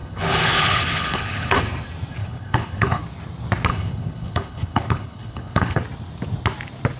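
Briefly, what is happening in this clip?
Basketball bouncing on an outdoor asphalt court: irregular bounces and dribbles throughout.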